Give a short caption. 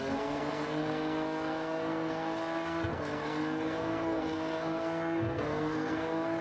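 Twin-engine VW Passat burnout car held at high revs while its tires spin and smoke in a burnout.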